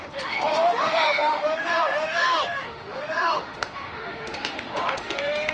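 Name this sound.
bat and crowd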